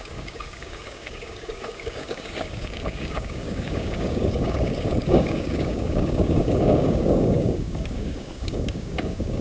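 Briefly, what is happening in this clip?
A mountain bike rolling over a rocky dirt trail, its tyres rumbling and crunching, with wind buffeting the action camera's microphone.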